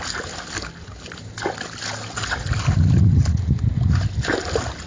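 Hands splashing and sloshing in shallow muddy field-channel water while someone washes their hands and feet. The splashing is irregular, grows louder about halfway through, then breaks off suddenly near the end.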